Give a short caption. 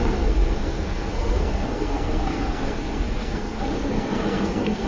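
Mountain bike rolling fast on a gravel forest track: steady tyre noise and rattle.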